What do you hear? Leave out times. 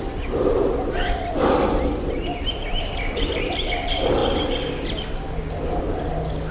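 A person breathing heavily while resting in child's pose after a vinyasa flow.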